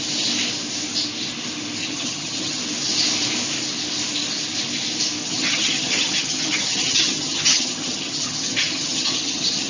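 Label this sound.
running water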